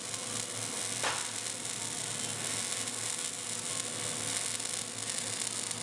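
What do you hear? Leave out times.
MIG welding arc running on carbon steel pipe.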